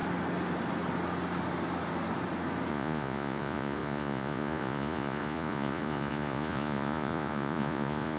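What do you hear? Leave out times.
Steady road noise and engine hum inside a vehicle cruising at motorway speed.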